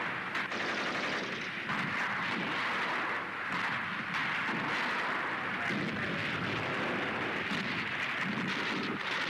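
Battle soundtrack of continuous machine-gun fire and gunshots, dense and unbroken. Falling whistles begin near the end.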